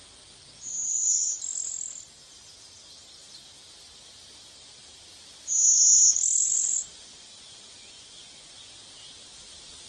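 A bird gives a high, two-note call twice, about five seconds apart, the second note of each call slightly higher than the first, over a steady high-pitched hiss.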